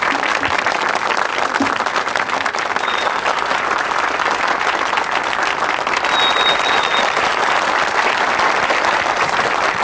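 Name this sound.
crowd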